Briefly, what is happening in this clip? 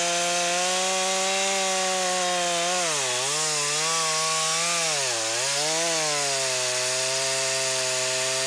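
Two-stroke chainsaw at full throttle cutting a white pine, its pitch sagging and recovering several times as the bar loads up in the cut.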